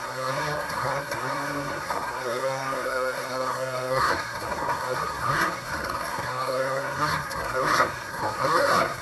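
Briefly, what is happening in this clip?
Two-stroke jet ski engine running at a steady pitch with water rushing past.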